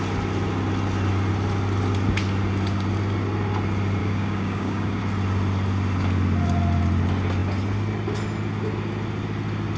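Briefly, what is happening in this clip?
Farm tractor's diesel engine running steadily under load as it drags a log up a hill.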